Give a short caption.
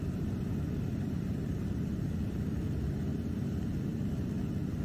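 Seaplane's propeller engine droning steadily in flight, heard from inside the cabin: a constant deep hum with no change in pitch or level.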